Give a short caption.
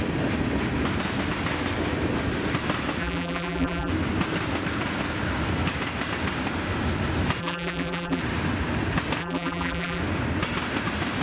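Freight train of tank cars and covered hoppers rolling past, its car wheels knocking in a steady, uneven run as they pound over a railroad diamond crossing.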